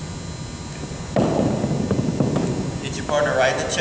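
A softball strikes with a sharp, echoing smack about one and a half seconds in, followed by a softer knock about a second later, in the ringing acoustics of a gymnasium. Indistinct voices come in near the end.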